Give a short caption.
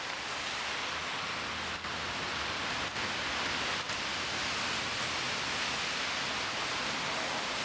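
Steady, even hiss of outdoor street noise.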